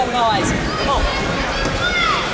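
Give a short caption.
Shouted voices of people around the mat, unclear and off-microphone, rising and falling in short calls.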